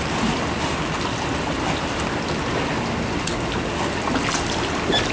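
Water trickling and lapping against the boat, with a few sharp light clicks in the second half.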